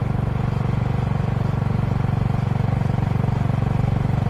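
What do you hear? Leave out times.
Honda GB350's air-cooled 348 cc single-cylinder engine and exhaust running at a steady cruise, heard from the rider's seat: an even, low pulsing exhaust note.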